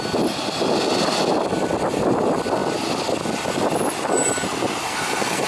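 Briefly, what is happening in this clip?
Sterling Acterra garbage truck's diesel engine running.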